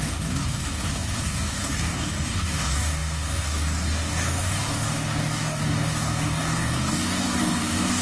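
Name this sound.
truck engine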